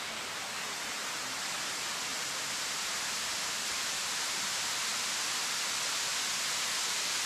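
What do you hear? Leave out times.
Waterfall dropping into a sinkhole.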